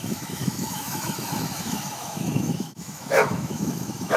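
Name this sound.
dog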